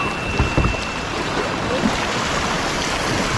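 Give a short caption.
Steady rush of churning whitewater around a kayak.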